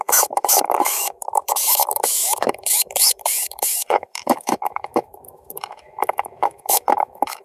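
Handling noise: irregular light clicks, taps and scrapes as a cordless drill with a driver bit and small loose screws are handled against the plastic housing of an impact driver.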